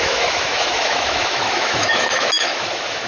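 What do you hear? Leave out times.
Shallow stream of water running steadily over stones along the tunnel floor.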